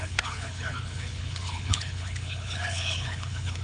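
Steady low hum of stadium ambience, with faint, distant voices of players calling out and a single short click about halfway through.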